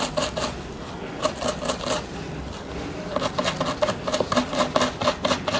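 Quick, scratchy rubbing strokes, several a second in three short runs, as a freshly reballed BGA chip's solder-ball side is scrubbed clean with thinner to free any stray solder balls.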